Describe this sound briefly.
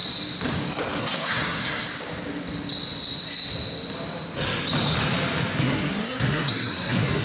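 Basketball game play: the ball bouncing on the court, with many short high-pitched sneaker squeaks, echoing in a sports hall.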